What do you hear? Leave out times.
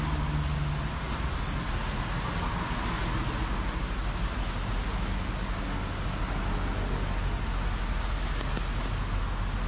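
Rainy city street ambience: steady traffic noise of vehicles on wet roads.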